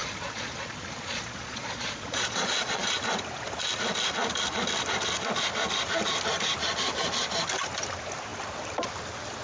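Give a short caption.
Hand saw cutting wood in fast, rhythmic strokes, in three bouts.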